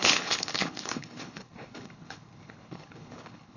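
Foil wrapper of a Pokémon trading-card booster pack crinkling as it is torn open by hand. The crinkling is dense for about a second and a half, then dies down to faint rustling.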